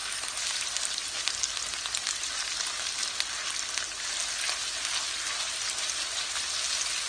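Sliced onions and ginger-garlic paste frying in hot oil in a karahi on high heat: a steady sizzle with many small crackles, as a silicone spatula stirs them.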